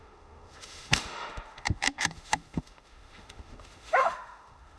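A single gunshot about a second in, aimed up into a tree at a squirrel, followed by a quick run of sharp clicks and rattles. Near the end a mountain feist squirrel dog gives a bark at the tree.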